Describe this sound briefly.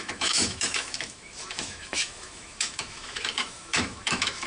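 Hand wrench turning the bolts behind a Datsun Roadster's front hub spindle.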